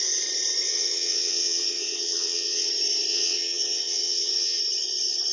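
Steady hiss of falling rain, with a high, even insect chirring over it.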